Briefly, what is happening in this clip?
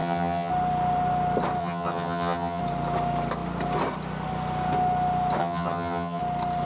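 Japa 365 firewood processor running on its Honda iGX700 V-twin engine, with a steady high whine over the engine hum.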